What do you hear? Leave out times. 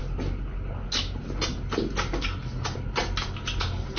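Two people eating rice and chicken curry by hand: irregular sharp, wet clicks of chewing and lip-smacking, over a steady low hum.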